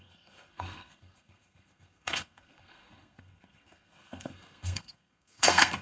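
Eraser rubbing on drawing paper in a couple of short strokes, then scattered rustles and taps on the paper, the loudest a brief scrape about five and a half seconds in as a clear plastic ruler is laid on the sheet.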